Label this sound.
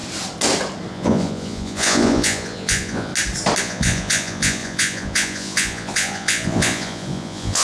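tapping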